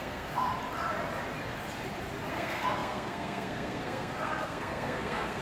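A dog giving several short yips and barks, the loudest about half a second in and two and a half seconds in, over a steady background of crowd chatter.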